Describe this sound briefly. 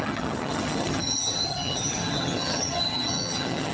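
Heavy metal scraping with high squeals from an excavator attachment grinding over broken concrete and steel.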